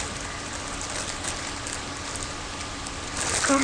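A steady, even hiss with no distinct events; near the end a woman starts singing in a helium-altered voice, holding level notes.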